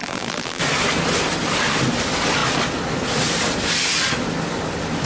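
Fabric rustling as hands smooth and spread it flat on a table, in a few brief swishes, the longest about three and a half seconds in.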